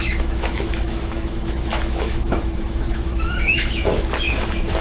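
Green fluffy slime, with shaving cream and lotion worked into it, being kneaded and stretched by hand: soft sticky squishing with scattered small clicks. A few short high chirps come about four seconds in.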